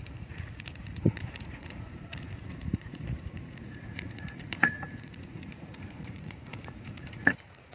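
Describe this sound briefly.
A kitchen knife slicing tomato and cucumber held in the hand.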